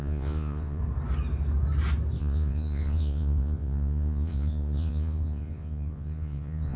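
Small birds chirping in short high calls over a steady low outdoor rumble. A brief rush of noise comes near the end.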